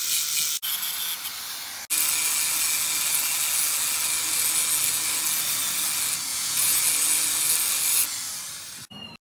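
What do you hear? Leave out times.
Angle grinder with an abrasive disc grinding down a weld bead on steel: a steady motor whine under the hiss of the disc on metal. It stops abruptly and starts again several times.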